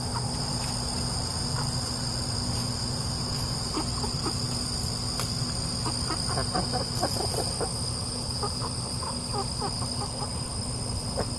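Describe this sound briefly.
Insects sing steadily throughout as two constant high tones.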